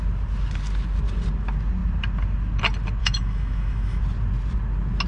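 A few sharp metallic clinks as a pipe wrench is taken off a black-iron gas fitting on the meter, about three seconds in and again near the end, over a steady low rumble.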